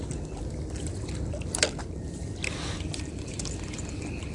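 Wind rumbling on the microphone over small water trickling and lapping among shoreline rocks, with one sharp click a little under two seconds in.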